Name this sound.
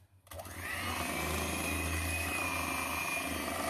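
hand mixer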